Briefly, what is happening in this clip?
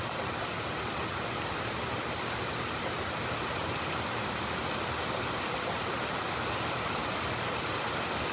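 Rain falling steadily, an even hiss, with a few faint ticks of drops.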